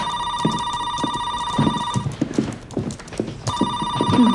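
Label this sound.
telephone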